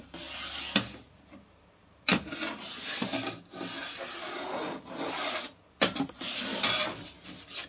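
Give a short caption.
Steel rule and steel square sliding and scraping over a steel table top in irregular strokes, with a few sharp clicks as the tools are set down or knocked against it.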